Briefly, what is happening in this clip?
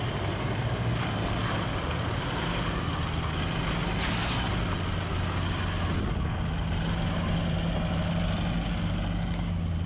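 A four-wheel-drive's engine running steadily at low revs on a rough off-road track, its note stepping up and down a few times.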